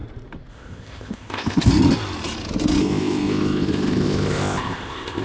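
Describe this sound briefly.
Dirt bike engine being ridden hard on rough enduro trail, revving up and falling back again and again as the throttle is worked, with some rattle and clatter.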